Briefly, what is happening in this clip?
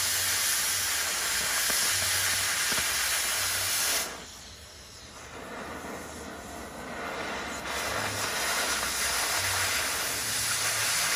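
Oxy-acetylene cutting torch hissing steadily as its flame and oxygen jet cut through steel plate, throwing sparks.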